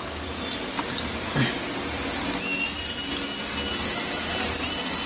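A few light clicks, then a small electric precision screwdriver starts about two seconds in and runs with a steady high-pitched whine as it turns the screws on a graphics card.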